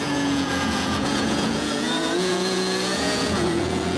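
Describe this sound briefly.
Porsche 911 GT3 Cup car's flat-six engine heard from inside the cockpit at racing speed.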